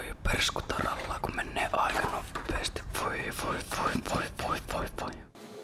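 Whispered speech, a breathy muttering, which gives way to quiet room tone about five and a half seconds in.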